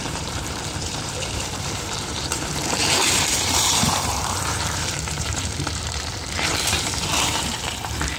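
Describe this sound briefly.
Chicken gravy sizzling in a clay pot as a steel spoon stirs it, with several louder swells of sizzling and scraping as the spoon turns the pieces.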